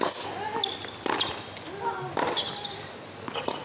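Tennis ball struck back and forth by rackets in a doubles rally: sharp hits about every second and a quarter, with short voice sounds between them.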